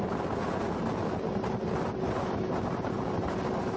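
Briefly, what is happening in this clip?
Motorboat engine running steadily at speed, its tone shifting slightly in pitch now and then, with wind buffeting the microphone and water rushing along the hull.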